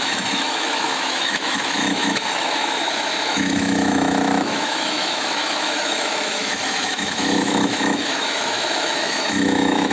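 DCK 11 kg electric demolition breaker hammer running continuously. Its motor note shifts a few times.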